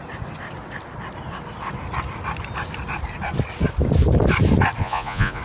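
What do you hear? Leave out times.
Young Newfoundland dog panting close by after a run.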